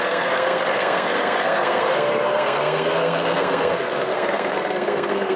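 Large combustion engine of a giant-scale radio-controlled Bücker Jungmeister biplane model running on the ground with its propeller turning: a loud, rapid, steady clatter, briefly rising and falling in pitch about halfway through.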